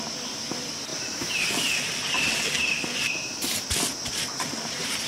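A steady high insect drone, with a bird chirping a string of short calls in the middle, and footsteps on a stone path.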